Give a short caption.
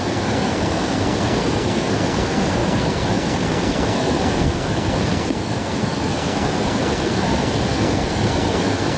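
Creek water pouring over a small waterfall and rushing past in a strong current: a loud, steady wash of falling water.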